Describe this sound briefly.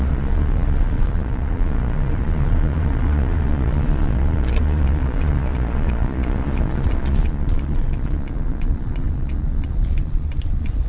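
Car driving on a road: a steady low rumble of engine and tyre noise, with faint scattered ticks.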